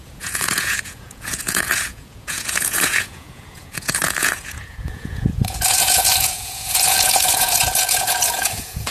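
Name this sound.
charcoal grinding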